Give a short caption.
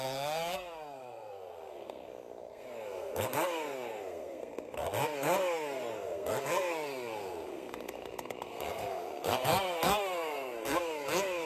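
Two-stroke chainsaw cutting through a log at full throttle.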